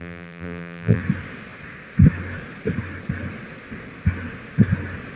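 Irregular dull low thumps, roughly one a second, over a steady faint hiss; the strongest comes a little before the middle.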